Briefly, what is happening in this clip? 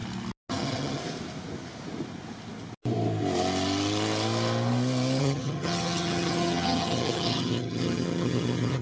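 Off-road 4x4 race engines running hard as the vehicles come past on a dirt track.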